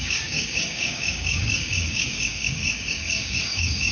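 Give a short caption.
Night insects, likely crickets, chirping in a faint, steady, high-pitched chorus of rapid even pulses.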